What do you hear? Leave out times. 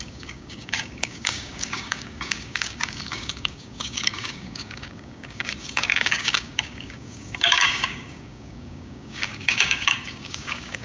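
Plastic toy packaging peeled and unwrapped by hand: irregular crinkling and crackling with small tearing sounds and a few sharper snaps.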